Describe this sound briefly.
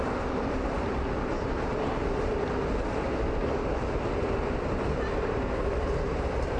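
Steady city street noise: a continuous low rumble of traffic and idling engines with a faint steady hum.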